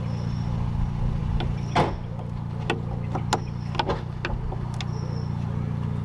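A few sharp plastic clicks and knocks, the loudest about one and a half seconds in, as a Ford Focus headlight unit is worked loose from its mountings by hand, over a steady low engine hum.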